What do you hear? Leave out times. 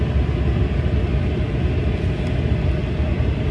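Steady low rumble of a car running, heard from inside its cabin.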